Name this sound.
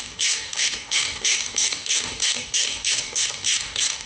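ratchet wrench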